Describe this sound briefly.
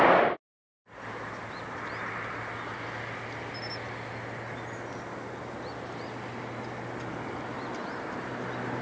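Twin turboprop engines and propellers of a Bombardier Dash 8 Q400 airliner.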